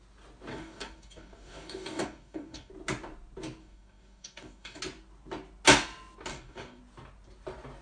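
Klarstein AeroVital air fryer's removable basket and pan being handled and fitted back together: a series of light clicks and knocks, with one sharp knock about five and a half seconds in.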